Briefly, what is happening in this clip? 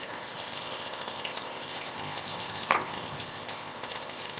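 Ground green masala paste frying in hot oil with browned onions.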